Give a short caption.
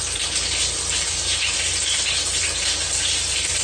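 Steady sizzle of a low-carb tortilla crunch wrap frying in a pan, with fine crackling throughout.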